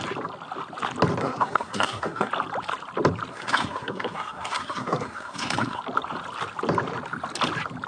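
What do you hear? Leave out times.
Water lapping and splashing against a kayak's hull as it is paddled across a lake: a steady wash with frequent small, irregular splashes.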